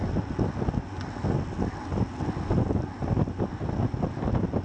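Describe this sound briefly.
Wind buffeting a bike-mounted action camera's microphone on a road bike riding at about 35 km/h: a steady, fluttering rush of noise.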